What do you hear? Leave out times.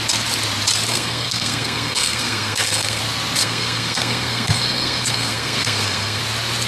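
Hand hoe chopping into soil and roots.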